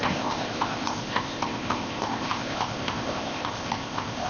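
A horse's hooves clopping steadily on asphalt at a walk, about three to four hoofbeats a second.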